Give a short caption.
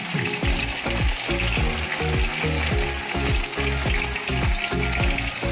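Besan-battered lota fish (Bombay duck) pieces sizzling and crackling steadily in hot oil in a kadai, with more pieces slipped into the oil one by one.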